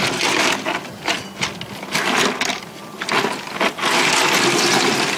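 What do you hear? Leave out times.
Ice and meltwater sloshing and clattering in a cooler as a hand rummages through it, in a series of splashy bursts.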